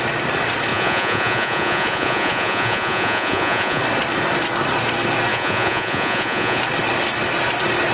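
Kirk-Rudy mailing machine running: the feeder belts and conveyor make a steady mechanical clatter with fine, fast ticking and a faint hum.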